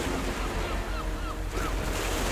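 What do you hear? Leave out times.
Ocean surf breaking and washing on a sandy beach, with wind rumbling on the microphone.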